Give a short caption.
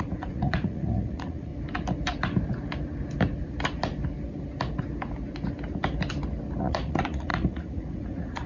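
Buttons on a Yanmar air-conditioner wired remote controller clicking as they are pressed over and over to step through its menus and settings.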